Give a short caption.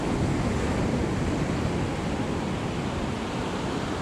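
Ocean surf breaking and washing up a sandy beach.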